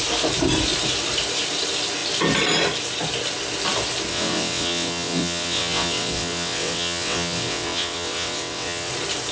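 Kitchen tap running into the sink as hands are washed under it, over the steady sizzle of sea bass fillets searing skin side down in a hot frying pan. One brief louder burst about two and a half seconds in.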